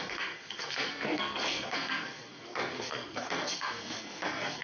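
Table tennis rally: the ball clicking quickly back and forth off the paddles and table, about three or four hits a second at an uneven pace.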